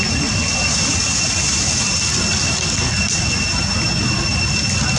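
Outdoor background noise: a steady low rumble under a constant thin high whine, with a single sharp click about three seconds in.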